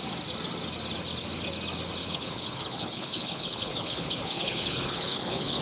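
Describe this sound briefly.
A large flock of young domestic chicks peeping all at once, a dense, continuous chorus of short high cheeps. A low rumble comes and goes underneath.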